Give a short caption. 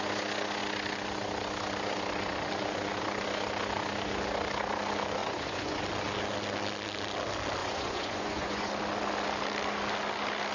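An MQ-8B Fire Scout unmanned helicopter's turboshaft engine and rotors running at flight power as it takes off and hovers.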